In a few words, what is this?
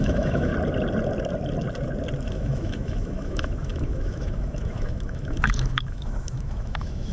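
underwater bubbles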